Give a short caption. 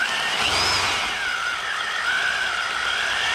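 Corded electric drill boring a 17/32 inch hole into the metal square-tube post of a bender stand.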